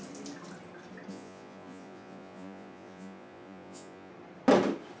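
Water dripping and trickling from a colander of freshly rinsed, drained potatoes over a kitchen sink, over a faint steady hum. One sharp knock near the end.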